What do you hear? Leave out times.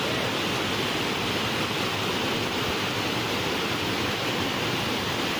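Steady rush of water pouring over many shallow, terraced waterfall cascades.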